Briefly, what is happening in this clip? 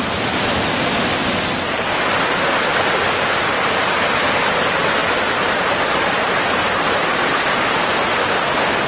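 Waterfall plunging into a rock pool, a loud steady rush of water.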